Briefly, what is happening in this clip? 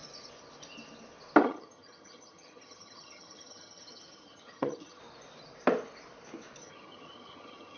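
Small decor pieces being set down on a wooden console table.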